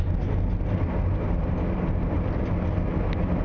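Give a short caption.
Steady road and engine noise inside a moving car's cabin, heavy and low.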